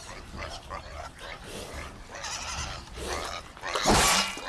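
Pigs and piglets grunting and calling, with the loudest cry about four seconds in.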